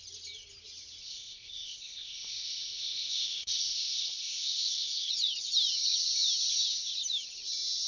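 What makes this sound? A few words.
birds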